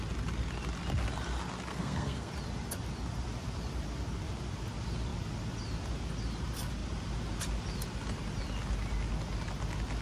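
Steady outdoor background noise, a low even rumble, with a few light taps and some faint high chirps.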